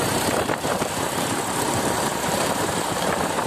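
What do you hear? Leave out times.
Motorcycle riding at a steady pace: a constant rush of wind on the microphone and road noise, with the engine running underneath.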